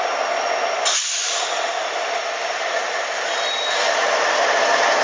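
CN freight train rolling past: a steady rumble of locomotive engines and wheels on the rails. About half a second in comes a short, sharp burst of hissing air, and a fainter hiss with a thin whistle follows near three and a half seconds in.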